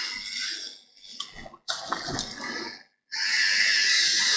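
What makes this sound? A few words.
3D pen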